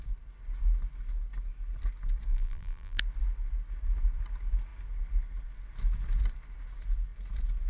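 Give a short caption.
Mountain bike descending a rocky, rooty dirt trail at speed: a steady low rumble from the ride, with sharp clacks from the bike rattling over bumps a handful of times.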